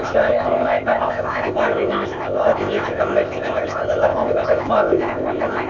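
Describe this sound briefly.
Several voices talking at once, an overlapping chatter of speech, over a steady low hum.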